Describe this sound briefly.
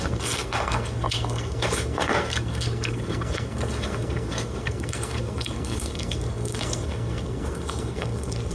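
Close-up eating sounds: chewing and biting on grilled meat and rice vermicelli noodles, with many small scattered clicks and crunches. A steady low hum runs underneath.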